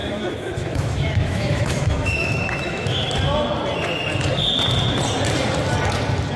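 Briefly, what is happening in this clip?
Indoor volleyball rally on a wooden court.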